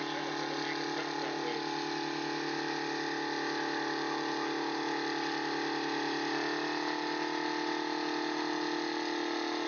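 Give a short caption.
Detroit Diesel 4-53 in a Cockshutt 1900 tractor, a four-cylinder two-stroke diesel known as a "screaming Jimmy", running steadily at high revs with its high-pitched scream.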